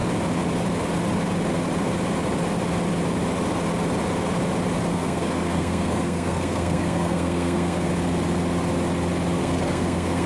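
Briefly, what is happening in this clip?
Cessna 150's Continental O-200 four-cylinder engine and propeller running steadily in flight, heard from inside the cabin as a loud, even drone.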